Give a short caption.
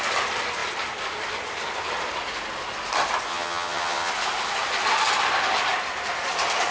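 LEGO 12-volt model train motors whirring with a steady clicking rattle of wheels and gears on the track.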